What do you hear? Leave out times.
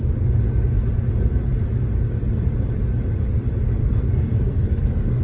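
Interior noise of a moving V/Line diesel passenger train, heard inside the carriage: a steady, loud, low rumble.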